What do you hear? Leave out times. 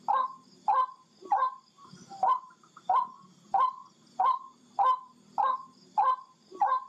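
Barred rail (tikling) calling.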